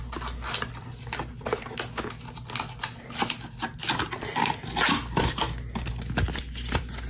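Handling of a cardboard Pokémon trading card game box and its paper contents: irregular small clicks and rustles, with a louder cluster about four and a half seconds in.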